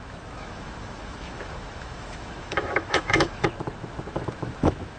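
Padlock being unlocked and lifted off a metal recovery-board mount: a quick string of small metallic clicks and rattles from about two and a half to four and a half seconds in, after a stretch of faint background hiss.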